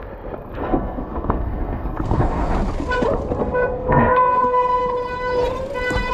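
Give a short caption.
Mountain bike descending a wet, rocky, muddy trail.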